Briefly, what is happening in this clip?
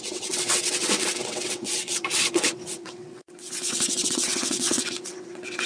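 Cloth pad rubbed back and forth over bare wood by a gloved hand, wiping on a dark finish.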